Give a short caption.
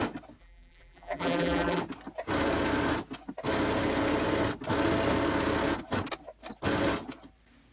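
Domestic electric sewing machine stitching through a thick terry-cloth towel in short stop-and-start runs.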